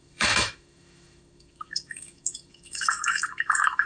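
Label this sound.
pouring water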